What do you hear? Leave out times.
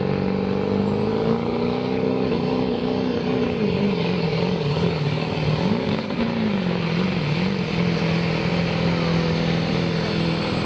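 Ford Super Duty diesel pickup's engine under full load, pulling a weight-transfer sled.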